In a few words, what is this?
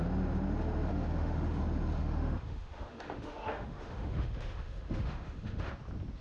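tractor engine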